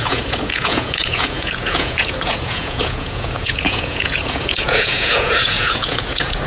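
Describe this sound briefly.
Close-up mouth sounds of chewing raw shrimp and fresh herb leaves: wet crunches, clicks and smacks.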